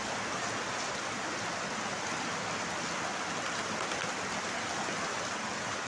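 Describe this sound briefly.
Cardboard box and plastic packaging of bicycle accessories being handled.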